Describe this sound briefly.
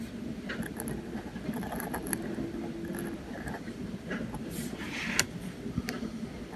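Pointed dip-pen nib scratching faintly across paper in short strokes as cursive letters are written.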